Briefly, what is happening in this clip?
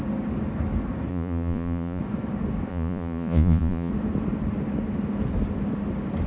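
Road traffic.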